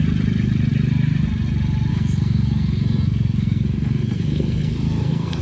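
A small engine running steadily at a constant low pitch.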